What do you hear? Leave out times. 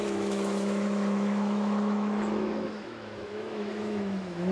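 BMW M2's turbocharged straight-six engine under hard acceleration through the gears. The engine note climbs and drops back several times with the shifts.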